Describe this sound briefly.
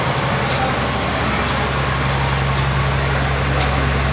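Steady low hum of an engine running, over an even wash of background noise, with a few faint ticks.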